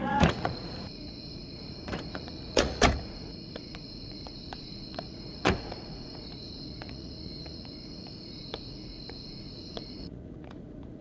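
Car door knocks and clunks: a knock, then two quick shuts close together, and another a few seconds later, with small ticks between. Under them is a steady high thin tone that cuts off suddenly near the end.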